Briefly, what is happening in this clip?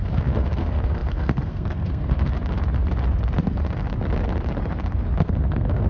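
Fireworks display.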